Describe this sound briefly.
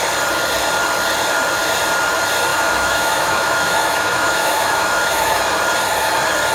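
Handheld hair dryer running steadily: a rush of blown air with a thin, steady whine.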